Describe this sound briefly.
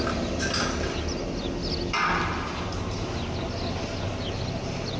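Small birds chirping over a low steady hum, broken by a few sudden knocks.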